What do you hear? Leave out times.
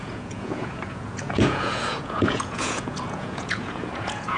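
Two people eating chow mein noodles: slurping and chewing, with a few sharp clicks of steel forks against steel plates.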